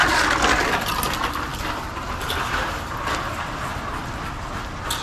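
Steady outdoor city ambience: a low, continuous traffic hum, with a few faint taps like footsteps on concrete.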